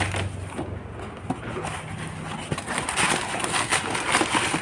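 A cardboard box is handled and opened with a few light clicks and taps. About three seconds in, crumpled kraft packing paper inside it starts rustling and crinkling.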